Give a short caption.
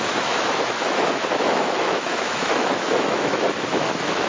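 Flash floodwater rushing loudly and steadily over the concrete energy-dissipator blocks of a desert flood-control channel, churning into standing waves.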